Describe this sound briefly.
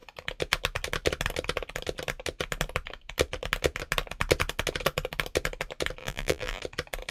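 Fast, continuous typing on a modded James Donkey A3 75% mechanical keyboard with Gateron Orange switches and MT3 doubleshot ABS keycaps. It is a dense, crunchy stream of keystrokes.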